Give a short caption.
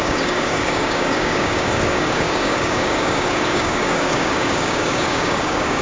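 Steady running noise of a car, heard from beside its window, with faint short high chirps scattered through.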